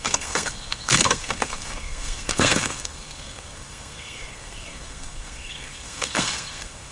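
Footsteps crunching and snapping in dry bamboo leaf litter and twigs, in a few short clusters; the sharpest snap comes about a second in, and a last crunch comes near the end. Faint birds chirp behind.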